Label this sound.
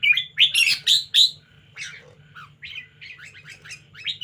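bulbul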